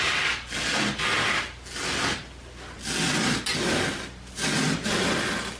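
Knife sawing back and forth through a 3-inch foam mattress pad, a scratchy stroke about twice a second.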